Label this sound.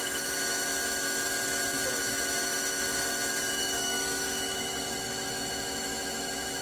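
CNC lathe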